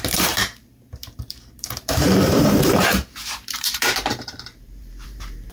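Metal box cutter slitting the packing tape along the seam of a cardboard box, with scattered clicks and scrapes and one longer ripping run about two seconds in.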